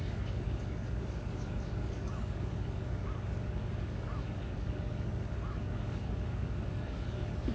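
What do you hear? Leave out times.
Outdoor ambience: a steady low rumble with a few scattered bird chirps over it.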